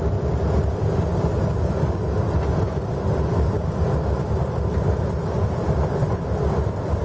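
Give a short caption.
DB Class 103 electric locomotive heard from inside its driver's cab while running: a loud, steady low rumble with a constant hum over it.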